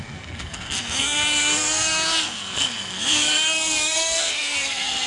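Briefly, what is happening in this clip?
Radio-controlled racing motorcycles running laps, their small motors revving up and down in pitch over and over as they accelerate down the straights and slow for the corners, sometimes more than one at once.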